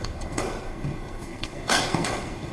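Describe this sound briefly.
Badminton rackets striking a shuttlecock during a rally.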